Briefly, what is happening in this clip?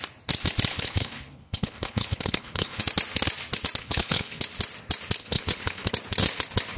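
Crackheadz novelty ground firework burning, throwing off a dense, rapid crackle of small pops, with a handful of short breaks.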